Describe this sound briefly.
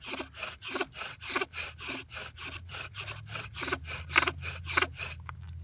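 Bow drill strokes.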